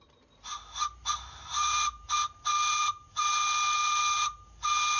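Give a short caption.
Whistle of a Polly Engineering Polly 1 5-inch gauge live-steam locomotive, blown in about eight blasts on one steady high note.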